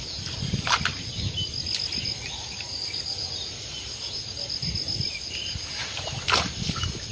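Insects chirping in a steady, high repeating trill over low rustling from a net being handled in the grass at the water's edge, with two sharp clicks, one about half a second in and one near the end.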